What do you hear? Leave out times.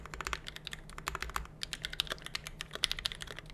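Continuous typing on a KBD67 MKII hot-swap mechanical keyboard fitted with Gateron Ink Black V2 linear switches lubed with Krytox 205g0 and ePBT keycaps: a dense, even stream of key clacks.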